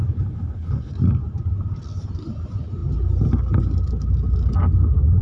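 Low rumble of a car's engine and tyres, heard inside the cabin as the car drives slowly over a paved road. It grows louder about halfway through, with a couple of light knocks.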